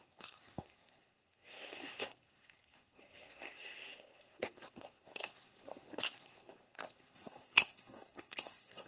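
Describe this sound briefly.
Close-up mouth sounds of a person eating deep-fried street snacks: sharp crunches and bites with wet chewing between them, in an irregular run.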